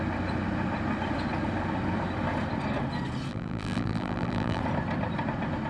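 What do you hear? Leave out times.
Heavy diesel earthmoving machinery running steadily, with a few sharp clanks scattered through it.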